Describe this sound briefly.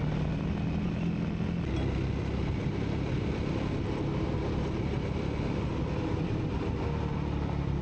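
Triumph 400 motorcycle's single-cylinder engine running under way.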